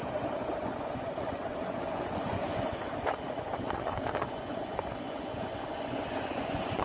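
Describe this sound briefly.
Motorbike engine running at a steady road speed, with wind buffeting the microphone.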